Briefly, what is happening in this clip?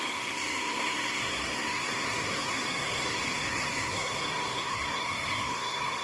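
Murata D1U-W-2000-48-HB4C power supply's small high-speed cooling fan running with the unit powered up, a steady rushing whine with several high tones.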